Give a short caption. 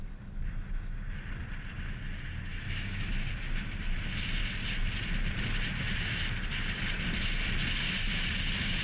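Wind rushing over a car-mounted camera's microphone, over a steady low rumble of the moving car.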